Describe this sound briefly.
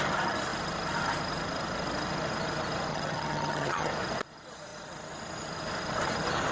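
Diesel engine of a KATO truck-mounted crane running steadily while the crane holds and slews a suspended load.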